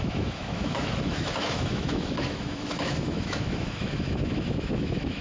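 Railway passenger coaches rolling past, wheels clicking over the rail joints about every half second over a steady low rumble.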